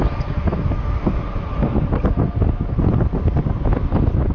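Strong gusty wind buffeting the microphone: a loud, rough, uneven rumble, with gusts of about 40 mph.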